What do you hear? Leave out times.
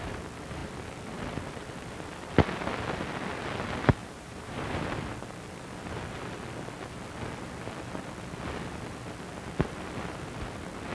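Crackling hiss of a worn film soundtrack with no dialogue on it, broken by a few sharp pops.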